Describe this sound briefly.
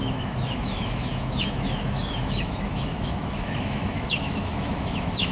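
Birds chirping faintly in the background.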